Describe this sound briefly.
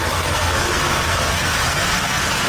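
Bachmann OO-gauge Class 170 model train running on the layout track: a steady whirring rumble of its motor and wheels on the rails, over a constant low hum.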